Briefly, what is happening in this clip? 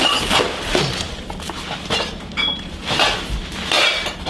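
Food containers and plastic packaging being handled and pulled out of a refrigerator: irregular clattering knocks and rustling.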